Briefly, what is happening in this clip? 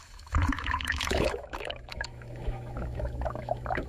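Water splashing and sloshing around a GoPro camera dipped in and out of a swimming pool.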